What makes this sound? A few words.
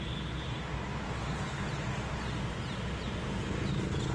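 car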